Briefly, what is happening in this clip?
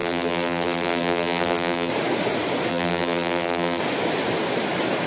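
Shallow mountain river rushing over rocks and small rapids: a steady, unbroken sound of running water.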